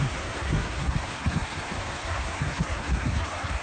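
Shallow rocky stream rushing and splashing over stones in small cascades, a steady noisy wash. Irregular low bumps sound underneath it.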